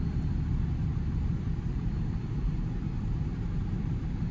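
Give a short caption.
Cummins 6.7 turbodiesel of a 2012 Ram 5500 running under way, heard from inside the cab together with road noise as a steady low rumble.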